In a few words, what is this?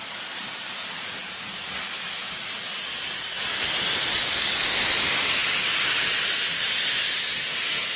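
steam locomotive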